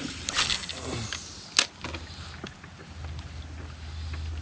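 Baitcasting fishing reel being cranked, a low steady mechanical whir from about two seconds in, with a sharp click just before it starts.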